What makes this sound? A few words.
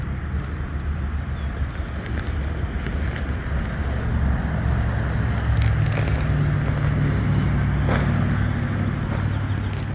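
ambient rumble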